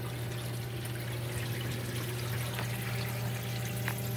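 Water running and trickling in a reef aquarium sump, over a steady low hum.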